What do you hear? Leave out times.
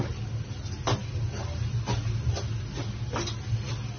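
Metal spoon stirring a thick coconut-and-jaggery filling in a steel kadhai, scraping and clinking against the pan at irregular intervals.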